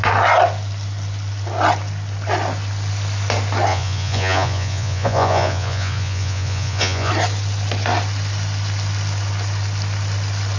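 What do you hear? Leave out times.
A metal spoon stirring and scraping chunks of lamb liver in a dark non-stick pan: two spells of short scrapes with a lull between. A steady low hum runs beneath.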